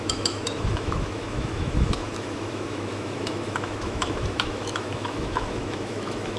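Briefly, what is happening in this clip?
A spoon stirring yeast and warm milk in a ceramic mug, clinking lightly and irregularly against its sides.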